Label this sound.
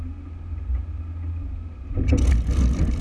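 boat engine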